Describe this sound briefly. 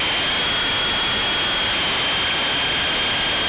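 E-sky Big Lama coaxial electric RC helicopter in flight, heard from a camera on board.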